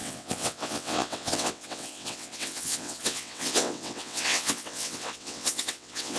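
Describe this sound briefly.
Cardboard box flaps and packing tape being pulled and torn open by hand.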